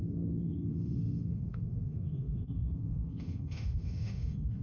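Aerosol can of PB Blaster penetrating oil spraying onto rusted exhaust manifold bolts: a few short hissing bursts in the second half, over a faint steady low background.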